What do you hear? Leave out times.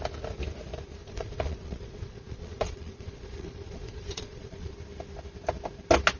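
Scattered sharp clicks and taps of small screws and a screwdriver on a laptop's plastic bottom case as the case screws go back in, over a faint steady hum.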